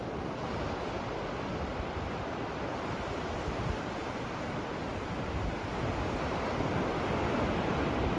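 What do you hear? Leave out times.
Ocean surf washing onto a sandy beach.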